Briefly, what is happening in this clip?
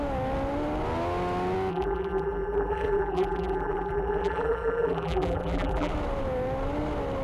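Micro sprint cars racing, their motorcycle-based engines running at high revs.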